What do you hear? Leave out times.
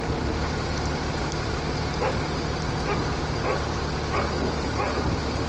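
Automated side-loader garbage truck's diesel engine running steadily.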